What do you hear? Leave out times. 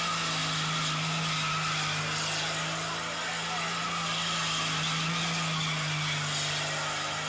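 A ute doing a burnout.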